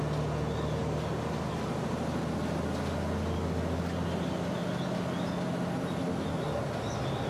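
Cabin noise inside a moving trolley-style bus: a steady low engine drone over road noise.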